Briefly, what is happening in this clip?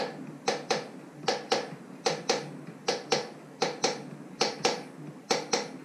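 Small hammer tapping the connecting rod cap of a Nissan 300ZX's VG30 V6 to work it loose from the rod.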